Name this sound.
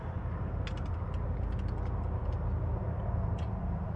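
boat hull knock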